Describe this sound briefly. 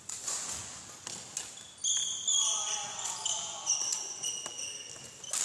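Court shoes squeaking and feet thudding on a wooden sports-hall floor as a badminton player moves quickly around the court, with many short high squeaks throughout.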